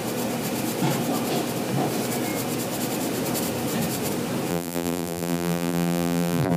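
Pencil graphite scratching on Bristol paper as an arm is shaded, in faint runs of quick back-and-forth strokes. One sharp click stands out about six and a half seconds in, and a faint low hum sets in over the second half.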